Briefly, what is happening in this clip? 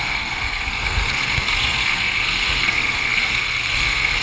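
Scooter riding at road speed: wind rushing over the microphone with the scooter's engine running steadily underneath, and gusts of low buffeting now and then.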